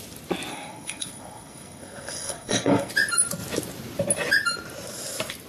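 Wet squelching and clicking of a bare hand mixing dal into rice on a plate, loudest about halfway through, followed by a couple of short high squeaks.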